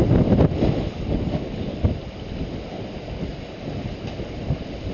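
Typhoon wind buffeting the camera microphone: a loud, gusty low rumble that swells about half a second in and again near the end.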